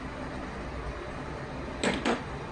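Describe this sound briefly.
Mechanical pencils and pens being taken from a fabric pencil case and set down one at a time on a cutting mat: irregular light clicks and taps of plastic and metal barrels, with a little rummaging in the case.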